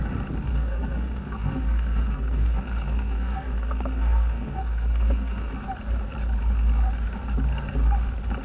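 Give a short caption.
Steady low rumble of wind buffeting the microphone of a camera riding on a mountain bike, over the even hiss of tyres rolling on tarmac.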